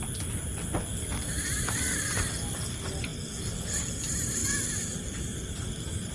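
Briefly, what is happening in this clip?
Crickets and other night insects chirping steadily in several high-pitched tones.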